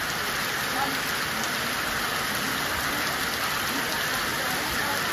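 Heavy monsoon rain falling steadily on muddy ground and puddles: a dense, even hiss with no break or change.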